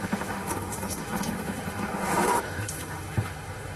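Water draining faintly out of a Kobelco excavator's engine oil pan into a plastic bucket, with one louder swish about two and a half seconds in and a small knock near the end. The pan is full of water instead of oil, which the owner puts down to years of condensation.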